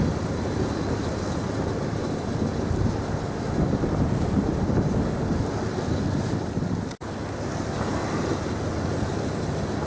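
Wind buffeting the microphone over choppy sea water rushing and slapping past a small boat under way, a steady rumbling wash with no clear engine note. The sound cuts out for an instant about six and a half seconds in.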